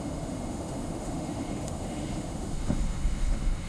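SOTO single-burner cartridge gas stove burning steadily under a mug of water, a constant low rumble, with a faint tick about three seconds in.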